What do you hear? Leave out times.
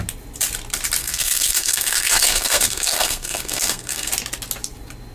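Foil wrapper of a 2019 Topps Chrome card pack being torn open and crinkled: a few light clicks.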